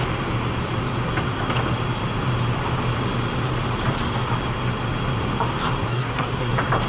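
Electric potter's wheel turning with a steady low hum, and a few faint ticks of a tool or fingers on the clay in the second half.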